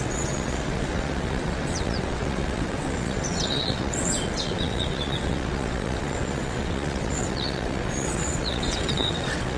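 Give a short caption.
River water flowing steadily over a stony shore, with small birds giving short, high chirps now and then.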